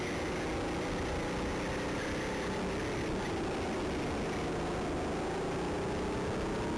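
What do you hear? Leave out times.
Go-kart engine heard from onboard, loud and unbroken, its pitch rising and falling as the kart speeds up and slows through a string of tight corners.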